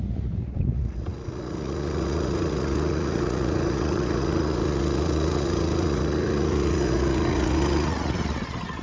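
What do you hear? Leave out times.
A couple of knocks.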